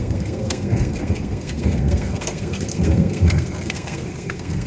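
Hail and heavy rain pelting a wooden deck: a dense patter of sharp ticks from the stones striking, over a continuous low rumble.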